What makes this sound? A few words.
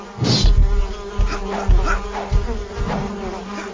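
insect buzz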